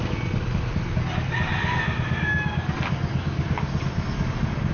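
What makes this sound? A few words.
rooster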